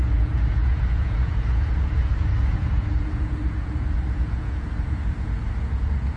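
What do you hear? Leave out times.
Steady outdoor rumble of distant road traffic mixed with wind buffeting the microphone.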